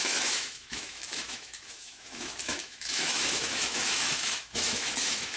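Christmas wrapping paper being torn and crumpled as a present is unwrapped, in several rustling swells, with one sharp click near the end.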